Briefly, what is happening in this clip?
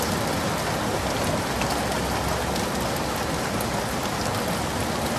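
Shallow stream flowing over gravel: a steady, even trickling and splashing of running water.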